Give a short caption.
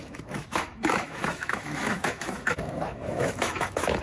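Skateboard on concrete: a run of sharp clacks as the tail pops and the deck and wheels slap back onto the ground, with wheels rolling between them.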